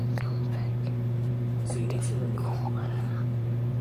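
Soft whispering over a steady low electrical hum.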